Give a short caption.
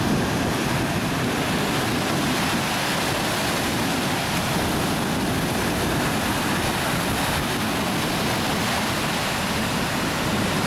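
Waves breaking on a sandy beach: a continuous, loud rushing of surf.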